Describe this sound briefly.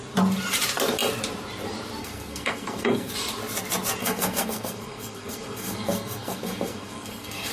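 Hand work on a granite countertop.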